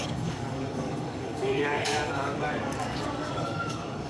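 A steel spoon clinking once on a steel plate about halfway through, over indistinct background voices.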